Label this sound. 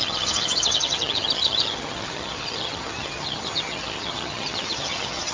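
bird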